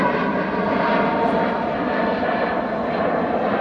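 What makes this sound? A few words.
airplane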